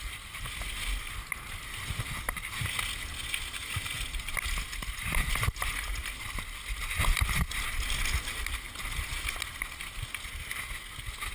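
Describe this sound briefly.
Mountain bike descending a gravel forest trail at speed: a steady crunch and hiss of tyres on loose gravel with wind rumble on the microphone, broken by sharp rattles and knocks of the bike over bumps.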